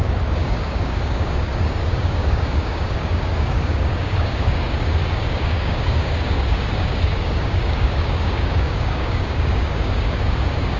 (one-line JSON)
{"title": "TaoMi River, 桃米里 Puli Township - the stream", "date": "2015-06-10 17:24:00", "description": "Next to the stream", "latitude": "23.94", "longitude": "120.92", "altitude": "488", "timezone": "Asia/Taipei"}